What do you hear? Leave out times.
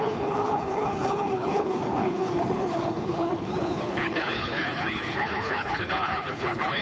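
Turbine engine of an Unlimited hydroplane running at speed: a steady whine that slowly sinks in pitch as the boat runs along the course.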